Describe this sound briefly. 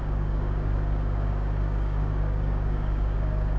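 Steady low rumble of wind and road noise from an electric motorcycle on the move, with no speech over it.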